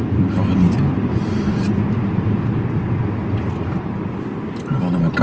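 Steady low rumble of road and engine noise inside the cabin of a moving Audi A7 45 TFSI, whose 2.0-litre turbocharged four-cylinder petrol engine is running under light load.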